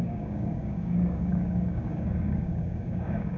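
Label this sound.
city ambience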